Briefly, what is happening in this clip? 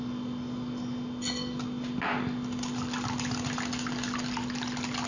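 Wire whisk beating thin egg-and-milk batter in a glass bowl.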